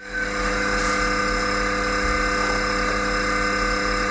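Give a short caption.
Sound decoder of an N-scale Hobbytrain Kruckenberg SVT 137 model railcar, played through its tiny speaker: a steady hum of several tones while the model stands.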